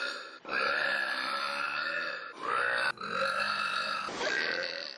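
A young woman's burps, several long ones one after another with brief breaks between them.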